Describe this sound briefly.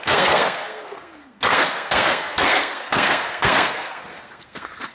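Pistol shots fired in fast strings of two to several shots.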